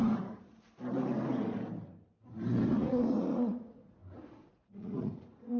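Deep, rough growling roars of a large animal, about six in a row, one every second or so, the fourth and fifth shorter.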